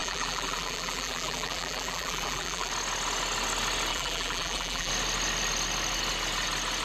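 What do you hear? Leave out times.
Caterpillar C7 inline-six diesel engine of a rear-engine bus idling steadily, heard close up at the open engine compartment.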